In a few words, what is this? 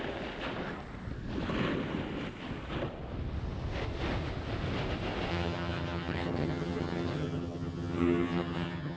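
snowboard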